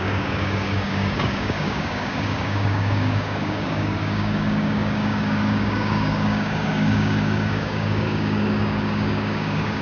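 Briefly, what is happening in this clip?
A vehicle engine running at a steady idle over general traffic noise.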